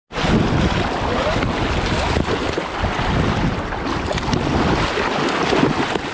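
River water splashing and rushing close to the microphone, with wind buffeting the microphone. It starts abruptly after a brief dropout about a third of half a second in, then runs on as a loud, dense wash of noise.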